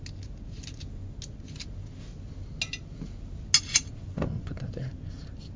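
Light metallic clicks and scrapes of a coin turning the slotted back cap of a Dorma Kaba Gemini Plus euro cylinder lock to unscrew it, with two sharper clicks about four seconds in.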